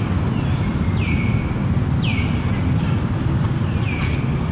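A high call that slides down in pitch and then holds briefly, repeated four times about a second apart, over a steady low outdoor rumble.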